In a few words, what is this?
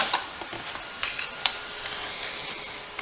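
packaging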